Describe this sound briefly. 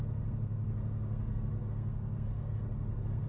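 Cab interior of a 2006 Peterbilt 379 at highway cruise: the CAT C15 diesel engine runs at a steady low drone, with road noise.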